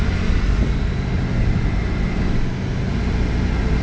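A car driving at low speed, heard from inside the cabin: a steady low rumble of engine and road noise.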